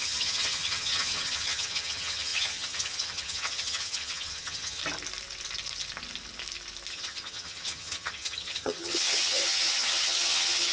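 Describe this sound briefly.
Hot oil sizzling in a wok with chopped garlic frying.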